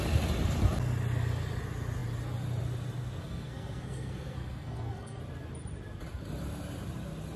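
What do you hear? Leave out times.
Street traffic.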